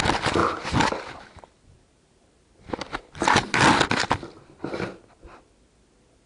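Puppies chewing on an action camera, their teeth crunching and clicking on its plastic case right against the microphone, in two bouts with a short pause between.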